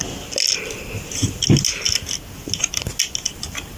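Small plastic clicks and taps of Lego pieces being handled and pressed into place on the set, with a few sharper clicks among them.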